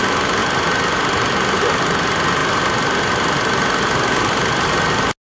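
Steady background hiss and hum with a faint, high, unbroken whine. It cuts off abruptly to dead silence near the end.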